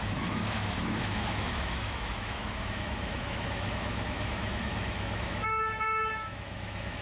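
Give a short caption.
A Harley-Davidson Electra Glide's 1690 cc V-twin idling steadily.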